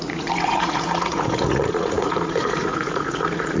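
Freshly brewed hot coffee pouring from a coffee-maker carafe into a mug, a steady stream of liquid filling the mug.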